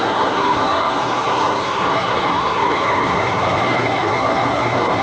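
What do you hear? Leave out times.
2016 Carrier 25HCE4 heat pump outdoor unit running, its condenser fan spinning: a steady whirring hum with several steady tones.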